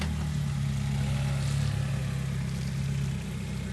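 A car engine running steadily with a low hum, easing slightly about three seconds in.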